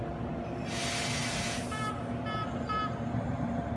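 Railcar engine idling steadily. About a second in comes a sharp hiss of released air, then three short high beeps half a second apart.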